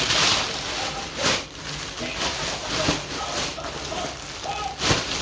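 Thin plastic carrier bag and clear plastic wrapping rustling and crinkling as hands open the bag and pack wrapped cloth into it.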